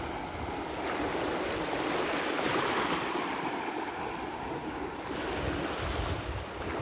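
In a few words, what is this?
sea waves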